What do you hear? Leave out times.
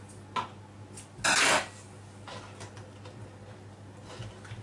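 Kitchen twine being pulled tight and cut with a knife while a pork roast is tied up: a few short handling noises.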